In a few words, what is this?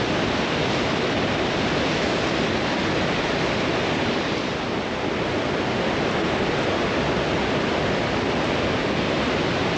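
river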